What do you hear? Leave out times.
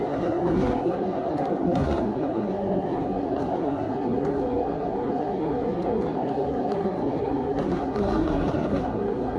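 Steady road and engine noise from a moving vehicle, with sharp knocks now and then.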